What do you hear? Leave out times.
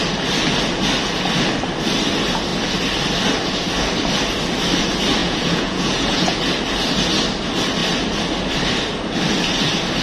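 A dog eating fried noodles off a glass tabletop: small wet licking, smacking and chewing clicks, off and on, over a steady hiss.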